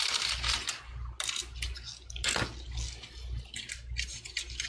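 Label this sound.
screwdriver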